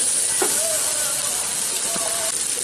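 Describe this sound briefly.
Diced tempeh with shallots, chilli and garlic sizzling in hot oil in a wok, stirred with a wooden spatula that scrapes and knocks against the pan at irregular intervals.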